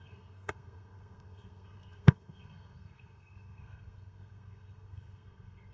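A football being punted: one sharp, loud foot-on-ball thump a little over two seconds in, with a fainter click about a second earlier.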